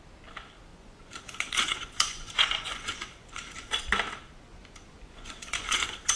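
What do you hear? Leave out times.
Dillon SL900 progressive shotshell reloading press worked by hand.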